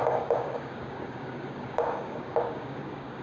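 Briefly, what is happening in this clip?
Chalk knocking and tapping against a chalkboard as numbers are written.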